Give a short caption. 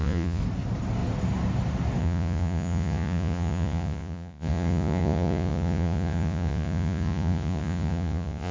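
Sports car engine idling with a deep, steady rumble.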